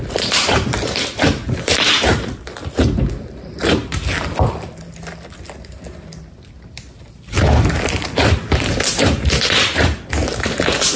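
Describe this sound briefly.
Thick glossy slime mixed with clay being stretched, folded and squeezed by hand, giving sticky squelches and rapid runs of small crackling pops as trapped air bursts. The sound comes in bunches with short pauses between handfuls.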